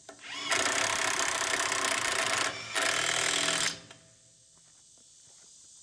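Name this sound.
impact wrench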